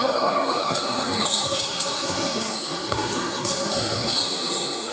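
Basketball game on a wooden indoor court: a ball bouncing, with short high squeaks from shoes on the floor, in a large echoing sports hall.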